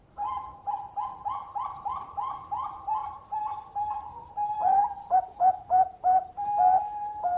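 Zebra dove (Bangkok perkutut) singing a long phrase. It opens with a quick run of about a dozen short cooing notes, then moves to slower, louder coos that dip in pitch, and ends on a longer held note.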